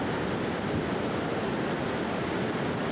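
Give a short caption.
Steady, even rushing noise, like running water, with no rhythm or pitch.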